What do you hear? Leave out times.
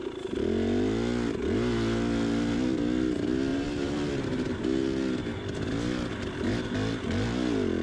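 KTM 300 XC two-stroke single-cylinder dirt bike engine revving up and dropping back over and over as the throttle is opened and closed while riding.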